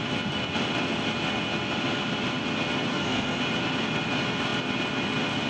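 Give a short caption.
Yak-42D airliner's three Lotarev D-36 turbofan engines at takeoff power during the climb-out, heard from inside the passenger cabin: a steady loud rush with a constant high whine.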